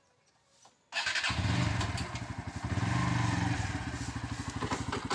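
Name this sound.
motorcycle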